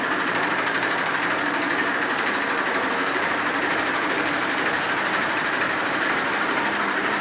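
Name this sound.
tractor engine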